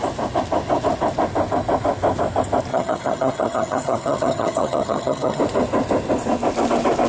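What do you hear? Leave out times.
Sound system of a model New York Central Hudson steam locomotive.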